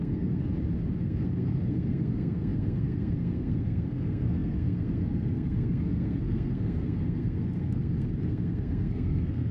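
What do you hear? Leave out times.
Cabin noise of a Boeing 787-8 at takeoff thrust: the steady, loud roar of its engines and rushing air heard through the fuselage as the jet lifts off the runway and climbs out.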